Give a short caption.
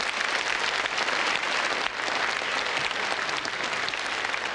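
A large audience applauding: the clapping breaks out at once and holds steady and dense.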